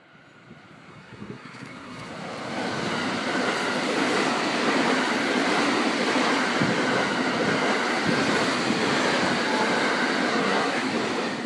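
JR West 683 series Thunderbird limited-express electric train passing at speed. The rush of wheels and air builds over about four seconds, stays loud for about eight seconds, then falls away quickly near the end.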